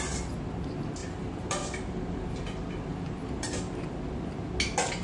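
A person chewing a crispy chicken burger with mouth closed, with a few short clicks and clatters, the loudest about five seconds in, over a steady low background hum.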